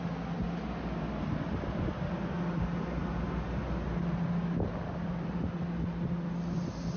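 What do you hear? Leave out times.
NJ Transit double-deck passenger coaches rolling slowly past.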